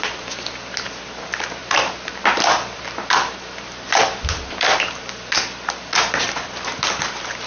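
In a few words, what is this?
slime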